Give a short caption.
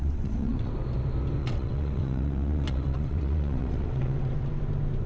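Heavy diesel truck running on the road: a steady low engine and road rumble, with a few sharp clicks or rattles.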